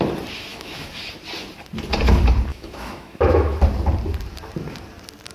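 Footsteps and a door in a house's hallway: a few separate knocks and thuds, the loudest two about one and a half and three seconds in. The narrator takes them for a door closing.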